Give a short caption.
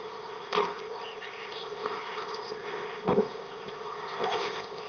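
Sharp knocks of a metal spoon against an enamel mixing bowl while eggs are stirred into flour.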